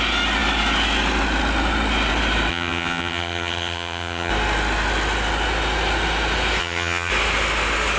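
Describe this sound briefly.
Diesel engines of a Bobcat skid-steer loader and nearby trucks running steadily: a continuous mechanical din with a deep rumble underneath.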